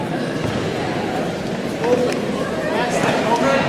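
Overlapping voices of spectators and coaches talking and calling out in a large gym hall, none of it clear enough to make out words.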